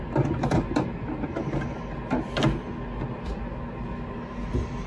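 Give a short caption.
Plastic clicks and knocks from the hinged side cargo door of a Bruder toy UPS van being unlatched and swung open by hand.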